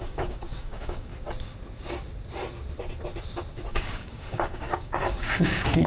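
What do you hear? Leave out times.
Chalk scratching and tapping on a blackboard as lines and arrowheads are drawn, in short, irregular strokes.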